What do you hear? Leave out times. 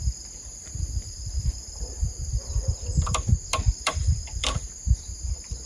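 A steady, high-pitched insect chorus runs under scattered light knocks and clicks.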